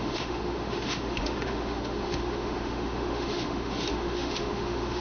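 Carving knife slicing small chips off a wooden figure: a string of short, crisp cuts at irregular intervals, about two a second, over a steady low background hum.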